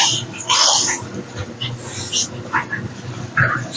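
Pug puppy's breathy, wheezy noises: two short rough bursts in the first second, then a few faint, brief sounds.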